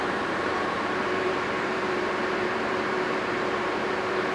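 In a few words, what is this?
background noise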